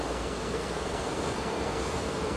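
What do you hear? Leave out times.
MTR C-Train metro train running through a station platform without stopping.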